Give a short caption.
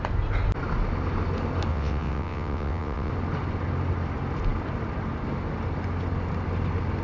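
Steady low hum and rumble of outdoor background noise.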